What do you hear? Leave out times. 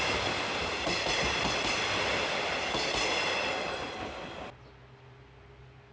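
KiHa 110 series diesel railcars approaching and passing close by, with a high whine from the drive. The wheels clack in quick pairs over the rail joints, growing louder until the cars are alongside.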